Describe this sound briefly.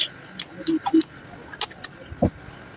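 Soft eating sounds: scattered small clicks and smacks of closed-mouth chewing and of fingers tearing a soft pav bread roll.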